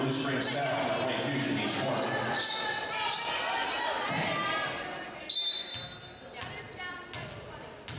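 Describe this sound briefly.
Echoing voices of players and spectators in a school gymnasium, with a volleyball bouncing on the hardwood floor in a few sharp knocks.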